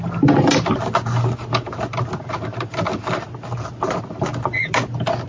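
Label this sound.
sewing machine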